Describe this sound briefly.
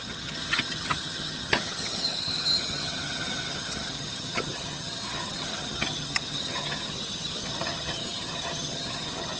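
Hydraulic scale RC excavator working: a steady high-pitched whine and hiss from its electric hydraulic pump and valves, with scattered clicks and knocks of stones and dirt as the bucket dumps and digs.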